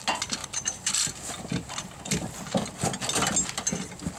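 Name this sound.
rescue tools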